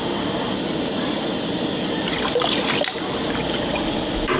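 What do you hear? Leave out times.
Steady hiss around a stainless stockpot of crab boil on a burner.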